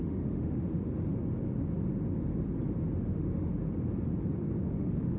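Steady cabin noise of an Airbus A320-family jet airliner in cruise, heard from a seat beside the wing: engine and airflow noise, low and even, with no changes.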